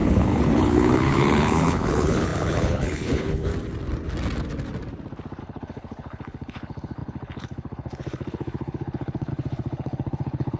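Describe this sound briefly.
Motorcycle engines running at road speed with wind noise on the microphone.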